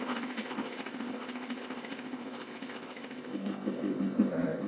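Steam locomotive running with a train of loaded trucks: a steady running noise of the engine and wagons rolling along the rails.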